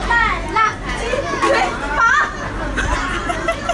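Several children's voices chattering and calling out over one another, with adult voices mixed in.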